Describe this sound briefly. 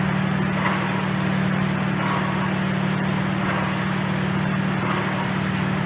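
Steady low engine hum without a break.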